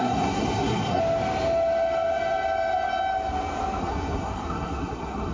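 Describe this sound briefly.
Two coupled WAP-5 electric locomotives running light sound a long air-horn blast.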